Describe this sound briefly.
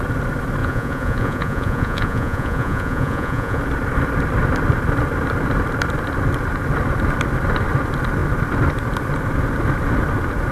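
Suzuki XF650 Freewind's single-cylinder engine running at a steady cruise of about 45–55 km/h, mixed with wind and road noise on a chest-mounted action camera's built-in microphone.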